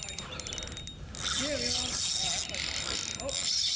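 Fishing reel clicking in a fast, even ratchet for about a second near the start, followed by louder noise with a few short pitched sounds.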